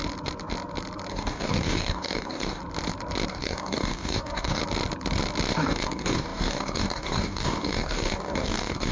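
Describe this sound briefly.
Wind rushing over the microphone of a bicycle-mounted camera while riding, a steady gusting rumble with frequent small rattles and knocks from the bike rolling over the trail surface.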